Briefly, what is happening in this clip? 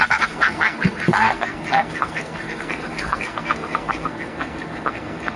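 Domestic ducks quacking.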